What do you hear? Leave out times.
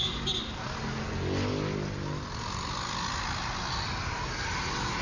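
Street traffic.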